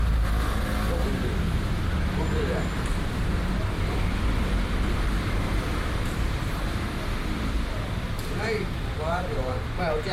四維公園, 板橋區, New Taipei City - in the Park
in the Park, Some old people are playing chess, Traffic Sound
29 July 2015, 15:37